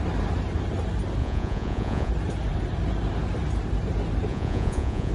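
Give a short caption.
Loud, steady engine and rushing-wind noise inside a military transport aircraft's cargo hold with the paratroop door open.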